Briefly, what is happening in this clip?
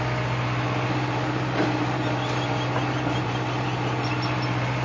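Diesel engines of a Hyundai mini excavator and nearby tractors running steadily as the excavator digs.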